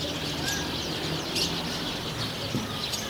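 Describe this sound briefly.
Many small birds chirping together in a continuous chatter.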